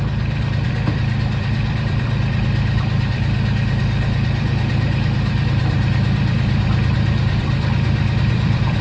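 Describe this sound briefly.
Boat engine running with a steady low hum, heard from aboard.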